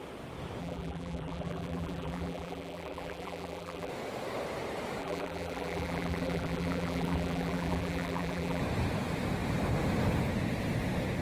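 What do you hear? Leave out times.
Sea surf breaking and washing against the foot of limestone cliffs, a continuous rushing that swells and eases.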